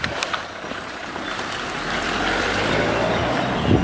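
A road vehicle passing, its tyre and engine noise swelling through the middle and easing off near the end, after a couple of sharp clicks at the start.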